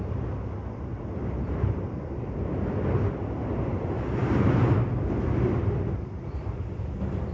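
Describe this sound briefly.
Keio 8000 series electric train, with Hitachi SiC-VVVF drive, running along the line: continuous rolling and running noise.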